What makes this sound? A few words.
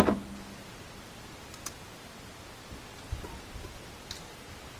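drum kit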